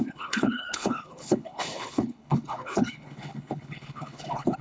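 Large knife chopping on a wooden chopping board, slicing through a red onion and then a tomato. The blade knocks on the board in irregular strokes. A steady low hum sits behind it from about halfway.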